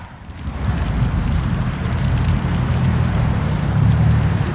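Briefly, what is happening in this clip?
Water spray falling and splashing onto wet pavement, a steady rain-like hiss, with wind rumbling on the microphone.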